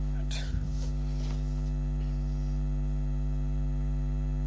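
Loud, steady electrical mains hum picked up by the recording, with a few brief rustles about half a second to one and a half seconds in.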